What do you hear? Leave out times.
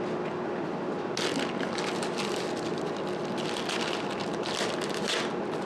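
Clear plastic bag crinkling and rustling in irregular bursts as it is handled and opened.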